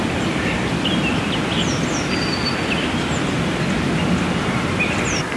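Steady outdoor background noise, a low rumbling hiss that is a little louder through most of the middle, with a few short, high bird chirps over it.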